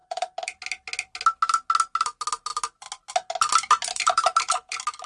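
Tear-off zip strip being pulled around an LOL Surprise Hair Goals packaging tube, tearing open in a quick run of sharp clicks, several a second, each with a slight ringing pitch, thickest near the end and then stopping.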